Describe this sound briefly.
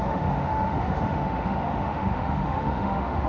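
Keisei 3100-series electric train running at speed, heard from inside the leading car: steady wheel-on-rail running noise with a faint high whine that rises slowly in pitch, typical of traction motors as the train gains speed.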